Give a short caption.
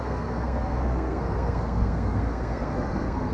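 Seaside ambience: small waves washing against the rocks at the foot of a sea wall, with road traffic passing and wind buffeting the microphone.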